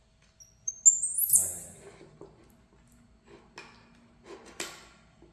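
Baby monkey giving a loud, very high-pitched squeal that rises in steps about a second in, followed by a couple of sharp clicks of a metal spoon against a ceramic porridge bowl.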